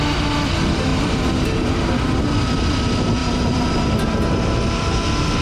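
Royal Enfield Interceptor 650's parallel-twin engine running at a steady cruise, mixed with wind and road noise from riding. The sound holds an even level throughout.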